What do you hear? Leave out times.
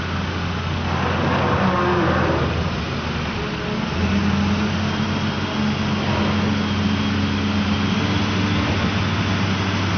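Diesel engine of a wheel loader working on a road construction site: a steady low drone that shifts in pitch as the machine moves.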